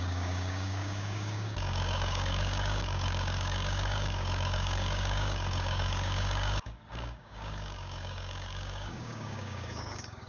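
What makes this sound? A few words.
electric motor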